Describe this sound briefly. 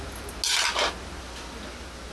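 Bowls and utensils clattering and clinking as cooked noodles are handled and portioned into bowls: a few short, sharp clatters and a longer hiss, over a steady low hum.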